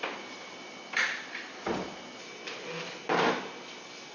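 Glass-paned kitchen wall cabinet being handled: a few soft knocks and clicks, the loudest a bump about three seconds in.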